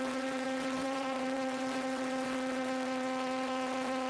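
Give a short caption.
Parkzone T-28 Trojan's electric motor and propeller whining steadily at high throttle, heard from the plane's onboard camera.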